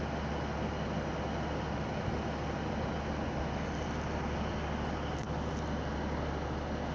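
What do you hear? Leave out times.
Class 150 diesel multiple unit's underfloor diesel engine idling at the platform, a steady low hum.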